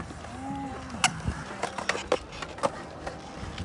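Skateboard wheels rolling on a concrete bowl, broken by several sharp clacks of the board, the loudest about a second in.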